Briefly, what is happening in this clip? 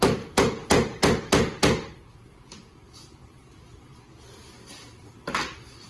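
Hammer blows on laminate flooring planks as they are tapped into place: a single blow.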